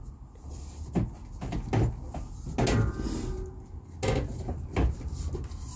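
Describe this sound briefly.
Scattered knocks and taps as window trim is pushed and fitted by hand around an RV window opening.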